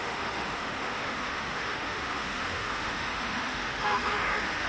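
Steady hiss of rain and car tyres on a flooded road as traffic passes. A car horn sounds briefly about four seconds in.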